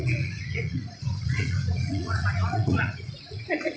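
Distant voices of players and onlookers calling out across an outdoor football pitch, over a steady low hum. A single sharp knock comes just before three seconds in.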